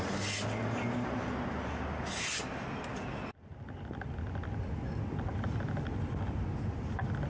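A freshly stropped knife edge slicing through a sheet of paper in two short, crisp swishes, a sharpness test. After a sudden drop, steady background noise with a couple of faint clicks.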